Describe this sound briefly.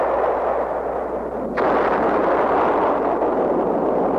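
Battle soundtrack of explosions.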